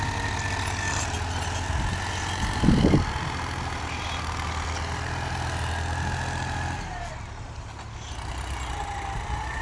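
Mahindra tractor's diesel engine running steadily as it pulls a tine cultivator through a paddy field, with a short, louder bump about three seconds in. The engine sound drops to a weaker hum about two thirds of the way through.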